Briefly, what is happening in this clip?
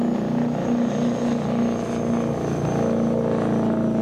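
Powerboat engines running at speed through the inlet.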